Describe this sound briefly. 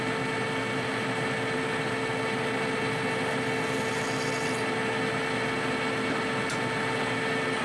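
Metal lathe running steadily with a constant whine while turning a brass stud.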